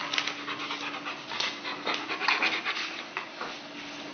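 Rottweiler panting, a run of quick, uneven breaths.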